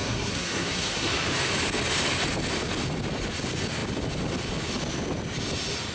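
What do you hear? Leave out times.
Covered hopper cars of a BNSF grain train rolling past, their steel wheels on the rails making a steady, continuous noise.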